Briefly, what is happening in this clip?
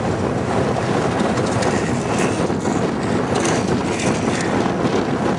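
Steady wind noise buffeting a camcorder microphone.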